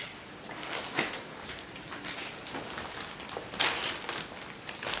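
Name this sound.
plastic bag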